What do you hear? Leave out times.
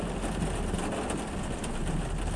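Car heard from inside while driving in the rain: steady engine and road rumble with rain on the windscreen.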